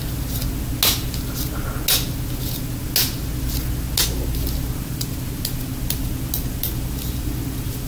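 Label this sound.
ball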